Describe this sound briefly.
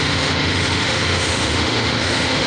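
Hot-water pressure washer running steadily, its spray hissing out under a rotary surface cleaner pushed across concrete, over a constant low hum.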